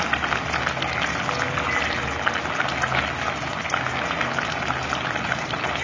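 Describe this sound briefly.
Thick tomato chutney simmering in a pan, with a steady stream of small bubbles popping and crackling.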